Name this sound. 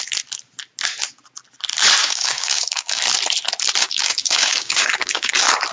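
card pack wrapper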